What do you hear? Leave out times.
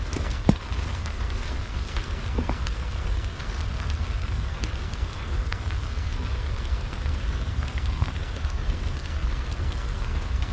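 Steady rain pattering, with many small drop ticks, over a steady low rumble.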